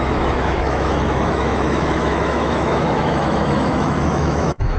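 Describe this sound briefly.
Steady rumble of vehicle engines and road traffic, with some steady low engine tones.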